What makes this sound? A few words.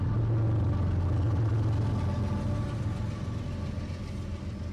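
freight train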